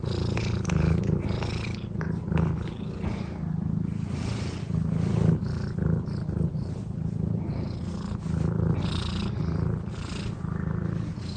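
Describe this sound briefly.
Cat purring steadily, a low, pulsing purr, with short scratchy rustles now and then.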